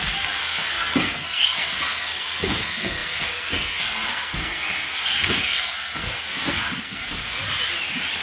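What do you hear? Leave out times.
1/10-scale 2WD electric RC buggies with 17.5-turn brushless motors racing on an indoor carpet track: motors and tyres running, with frequent sharp knocks from landings and crashes on the jumps.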